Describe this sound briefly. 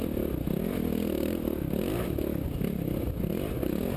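Dirt bike engine running hard on the move, its pitch rising and falling as the throttle opens and closes over sandy, rough desert track, heard close up from on board the bike, with occasional knocks and rattles from the ride.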